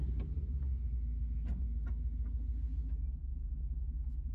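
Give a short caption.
An old van's engine pulling it up a driveway, heard from inside the cabin: a loud, steady low rumble with the van rattling and knocking throughout.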